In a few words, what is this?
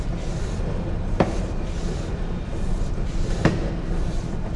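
sewer camera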